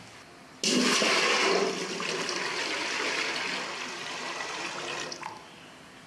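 Water poured in a stream into a stainless steel pot, filling it with about four litres. The pour starts suddenly about half a second in, loudest at first, then runs steadily until it stops about five seconds in.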